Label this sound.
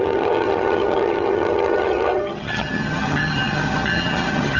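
train horn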